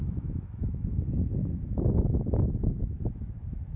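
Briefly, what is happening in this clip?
Wind buffeting the phone's microphone outdoors.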